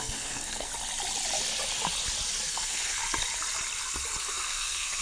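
Liquid poured into a glass over ice and a lime slice: a steady pouring rush scattered with small crackling ticks.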